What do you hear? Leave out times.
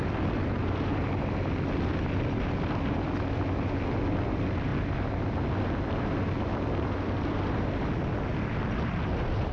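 A 2003 Yamaha XT225's single-cylinder four-stroke engine running steadily under way, mixed with heavy wind buffeting on the microphone.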